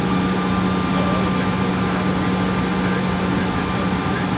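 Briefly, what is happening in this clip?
Steady cabin noise inside a Bombardier CRJ700 taxiing: its rear-mounted turbofans at idle and the cabin air-conditioning.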